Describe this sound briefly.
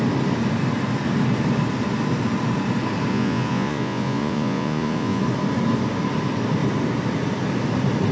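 Steady road and engine noise of a car driving at highway speed, heard from inside the cabin.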